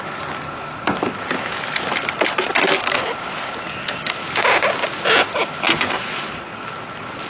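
Scattered knocks and clatter from handling on a kayak, loudest nearly three seconds in, with a faint steady hiss behind.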